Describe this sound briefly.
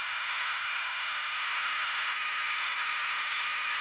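Bandsaw running steadily, its blade cutting a curve through a 3/4-inch wooden board.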